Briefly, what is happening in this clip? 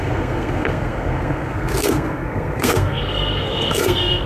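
Chef's knife slicing rolled leafy greens into thin strips, each stroke ending in a sharp knock of the blade on a wooden chopping board.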